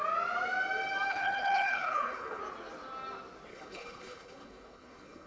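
A siren-like wailing tone rises over about a second, holds steady for about a second and a half, then falls away.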